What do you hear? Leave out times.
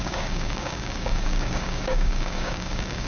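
Taro rice cakes sizzling in oil in a nonstick frying pan.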